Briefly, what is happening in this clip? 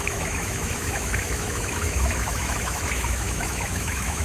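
Shallow rocky stream trickling steadily.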